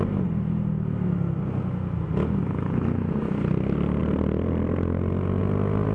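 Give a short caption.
Single-cylinder four-stroke engine of a 2012 Honda CG Fan 150 with an aftermarket Torbal Racing exhaust, heard from on the bike while riding. Its pitch climbs under throttle and drops again through repeated gear changes, with a few short knocks along the way.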